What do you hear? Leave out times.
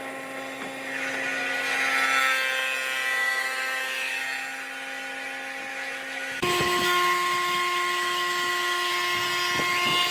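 Electric woodworking power tools running and cutting wood, with a steady motor whine over the noise of the cut.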